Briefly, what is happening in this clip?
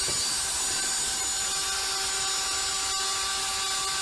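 Dremel rotary tool with a high-speed cutter bit running at a steady whine while cutting a slot into a PVC fitting; the pitch sags briefly a couple of times as the bit bites into the plastic.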